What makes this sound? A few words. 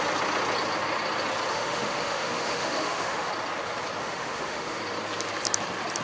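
engine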